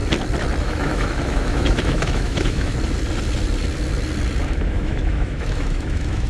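Salsa Mukluk fat bike's 4.6-inch 45NRTH Dillinger 5 tires rolling along a dirt trail covered in dry fallen leaves: a steady low rumble with scattered crackles of leaves and twigs under the wheels.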